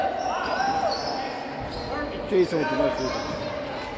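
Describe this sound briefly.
A basketball being dribbled on a hardwood gym floor, with short high sneaker squeaks as players run. Everything echoes in a large gym.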